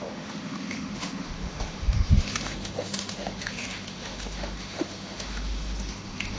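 A monkey biting and chewing raw green beans, with scattered crisp snapping crunches. A low thump about two seconds in.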